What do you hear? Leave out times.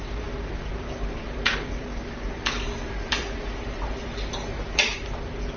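Metal fork and spoon clinking and scraping against a ceramic plate while eating rice, about a dozen sharp clicks at irregular intervals. A steady low hum runs underneath.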